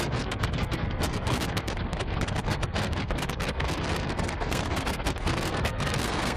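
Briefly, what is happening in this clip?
Train running along the line, heard from inside the carriage: a steady rumble of wheels on rail with rapid clicking and clatter throughout.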